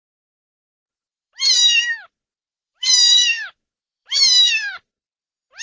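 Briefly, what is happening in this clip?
A cat meowing over and over.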